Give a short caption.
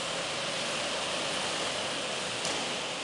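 Several go-karts' small engines running as the karts lap an indoor track, merging into a steady drone that rises and falls a little as they pass, in an enclosed hall.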